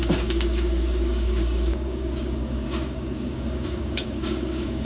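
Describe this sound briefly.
Knife cutting slices of a baked yufka-pastry borek in its baking dish: scattered light crackles and clicks of the blade through the crisp crust and against the dish, over a steady background hum.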